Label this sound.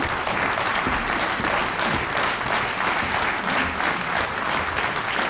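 audience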